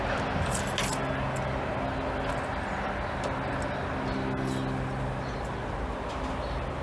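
Diesel locomotive engine running steadily at low revs as a slow work train passes along the track, with a sharp click about a second in.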